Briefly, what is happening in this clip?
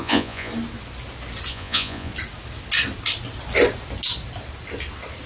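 Metal spoons and chopsticks clinking and scraping against ceramic bowls as two people eat soup, with scattered light taps and the occasional sip.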